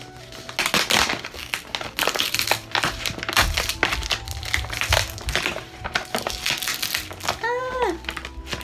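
Paper crinkling and tearing as a white sheet is peeled off the top of a cardboard shipping box, in quick irregular crackles. A short vocal sound with falling pitch comes near the end.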